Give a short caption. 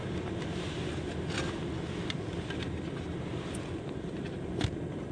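Small scrapes and clinks as snow is packed into a titanium pot.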